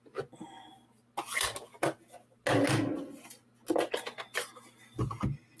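Several separate sharp knocks and clicks as clear acrylic stamp blocks and an ink pad are picked up, set down and pressed on a craft mat, with the rustle of card stock being handled. The loudest knock comes about three seconds in.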